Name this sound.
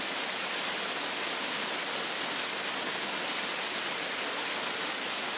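water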